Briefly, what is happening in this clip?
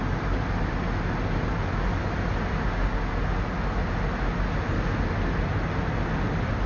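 A car driving in traffic, heard from a dash cam: a steady low rumble of engine and tyres on the road.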